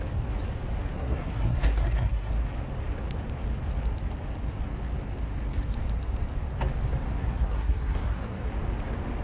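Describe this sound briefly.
Steady wind rushing over the microphone of a moving bicycle.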